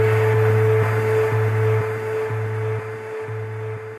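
Candyfloss, a granular pad/pulse virtual instrument for Kontakt, holding a pulse patch. A low note and a higher note are sustained and slowly fade out, with a soft pulse about twice a second and a glistening high shimmer that dies away.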